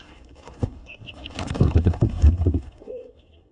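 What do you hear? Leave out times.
Two-and-a-half-week-old chicks peeping in short high chirps, often in pairs.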